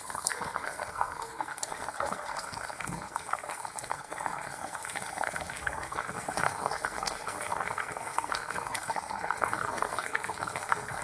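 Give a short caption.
Thick rendang sauce simmering in a wok, a steady crackle of small bubbles popping and spitting.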